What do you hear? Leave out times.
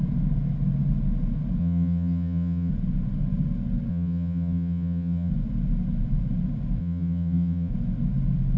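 Steady low drone of engine and road noise heard inside the cabin of a 2011 BMW M3 with its V8, driving at an even pace on track without hard revving.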